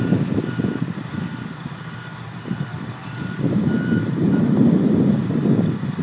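Vehicle reversing alarm beeping at a steady pitch about twice a second, over a low, uneven rumble that grows louder in the second half and partly covers the beeps.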